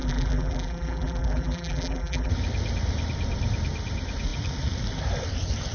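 Wind buffeting the microphone, a steady low rumble. In the middle it is joined by a faint rapid run of ticks from the radio transmitter's scroll wheel as a setting is dialled in.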